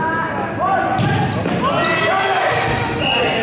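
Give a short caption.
Volleyball rally in a gym: sharp hits and thumps of the ball, short high sneaker squeaks on the hardwood floor, and players' voices, all echoing in the hall.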